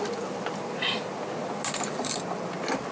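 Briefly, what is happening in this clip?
Cordless drill driving a screw into the lid of a wooden box.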